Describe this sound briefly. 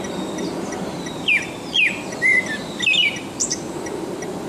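Male Japanese thrush singing.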